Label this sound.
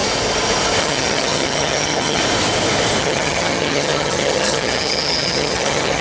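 freight train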